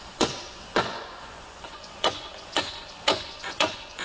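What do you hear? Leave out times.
Hammer driving nails into wooden deck planks.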